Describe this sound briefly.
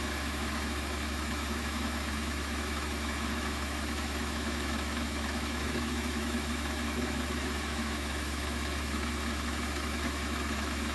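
Warco WM180 bench lathe running steadily at about 950 RPM, turning a center drill in its headstock chuck as it spots a hole in an aluminium block. The machine hum stays even throughout.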